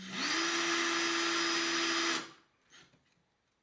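Cordless drill spinning a pencil inside a hand-held pencil sharpener, shaving it to a point. The motor whines up about a third of a second in, runs steadily for about two seconds, then stops and winds down.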